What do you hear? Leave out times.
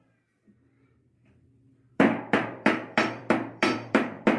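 Hand hammering on the curved sheet-metal panels of a mosque dome, working the joints between the panels. A few separate knocks come first.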